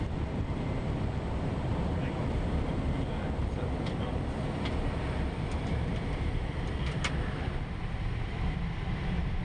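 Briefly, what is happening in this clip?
Steady low rumble inside an Airbus A320 cockpit on the landing roll: engine and runway noise as the airliner slows after touchdown.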